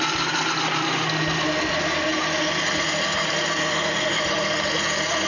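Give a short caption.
Countertop blender motor running steadily while vegetable oil is drizzled in through the lid, emulsifying a mayonnaise.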